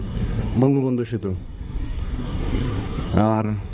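Riding noise of a moving motorcycle: a continuous low rush of wind and engine, with the rider's voice speaking a word about a second in and again near the end.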